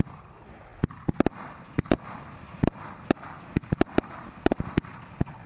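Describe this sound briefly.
Fireworks display.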